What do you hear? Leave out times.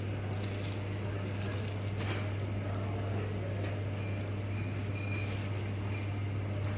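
Steady low hum of shop background noise, with a couple of brief rustles as the cellophane-wrapped goods and plush toys are handled.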